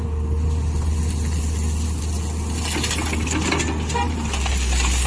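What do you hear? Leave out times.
Diesel engines of a Massey Ferguson tractor and a Hyundai wheeled excavator running in a steady low drone, with scattered clatter.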